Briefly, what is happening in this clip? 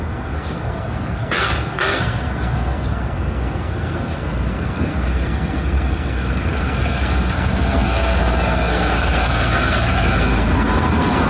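A motor vehicle passing along the street.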